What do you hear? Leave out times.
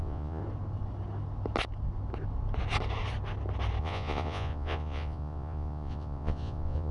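Screwdriver scraping and clicking on the mounting screw of an air conditioner outdoor unit's fan capacitor as it is undone.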